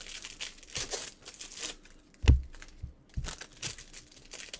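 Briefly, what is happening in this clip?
Foil trading-card pack wrappers being torn open and crinkled by gloved hands, a steady crackling rustle.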